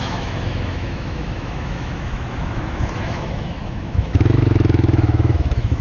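Motorcycle engine idling in street traffic, a steady low rumble. About four seconds in, a loud, low, steady tone sounds for about a second over it.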